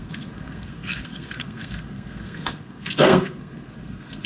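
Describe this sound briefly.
Clear slime being worked by hand, making a run of small sticky clicks and crackles.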